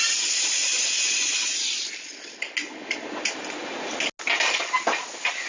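Angle grinder with an abrasive disc grinding paint off a car's rear quarter panel and sill: a steady hiss that stops about one and a half seconds in. After it, soft scattered clicks and taps.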